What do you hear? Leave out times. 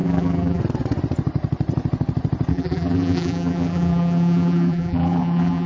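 An engine running under way, with a pulsing note that swells and eases off.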